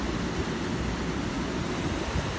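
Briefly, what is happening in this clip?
Flooded stream in spate, a steady rush of fast floodwater mixed with wind on the microphone. A couple of knocks from handling.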